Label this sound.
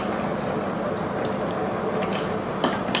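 candy wrapper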